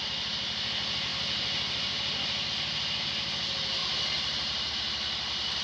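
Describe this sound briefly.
Large sawmill band saw ripping a heavy log lengthwise: a loud, steady, high hiss of the blade cutting through wood over the constant hum of the saw's drive.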